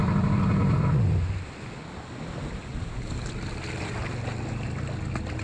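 Stand-up jet ski engine running at low speed with water churning around the hull; its note falls and drops off about a second in, leaving a quieter low idle with water sloshing and wind on the microphone.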